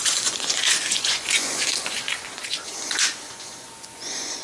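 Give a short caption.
Blue masking tape being peeled off a guitar's frets and fretboard after fret polishing: irregular rips and crinkles.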